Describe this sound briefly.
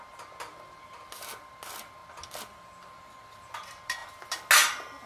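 Hand tool tapping and knocking on square metal tubing of a railing frame.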